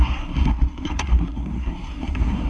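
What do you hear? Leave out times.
Mountain bike ridden fast over a rough dirt and leaf trail, heard from a camera mounted on the bike: a steady rumble of wind and tyres on the ground, with frequent clicks and knocks from the bike jolting over the surface.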